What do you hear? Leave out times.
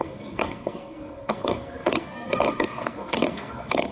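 Small plastic toys tapping and clicking together as a toy figure is pressed about in a plastic toy basin.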